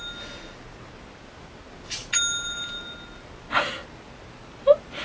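New-order notification chime for incoming shop sales, a cash-register style ring, twice: one ringing out at the start and another about two seconds in, each fading over about a second. A short laugh comes between the second chime and the end.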